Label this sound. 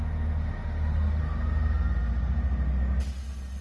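diesel train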